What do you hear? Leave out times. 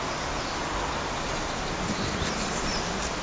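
Steady outdoor field ambience: a low continuous hum under an even hiss.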